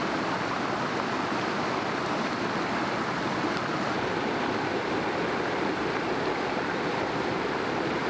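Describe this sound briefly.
Steady rushing of running water, an even noise with no distinct events.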